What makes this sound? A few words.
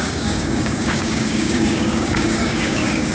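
bird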